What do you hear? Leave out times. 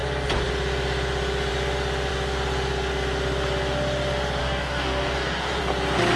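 Caterpillar 242D skid steer's diesel engine running steadily while the machine is driven by remote control.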